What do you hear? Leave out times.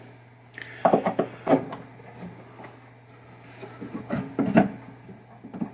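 Scattered clicks, knocks and scrapes of a screwdriver and the metal chime-box bracket being worked loose inside a pinball machine's wooden cabinet, over a faint steady low hum.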